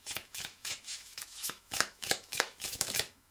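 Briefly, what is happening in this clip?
A deck of round oracle cards being shuffled by hand.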